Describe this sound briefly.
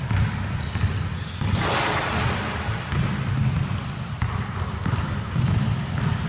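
Basketballs bouncing on a hardwood gym floor during a shooting drill: many dull thuds with several sharper impacts of ball on rim or backboard, in a large echoing gym.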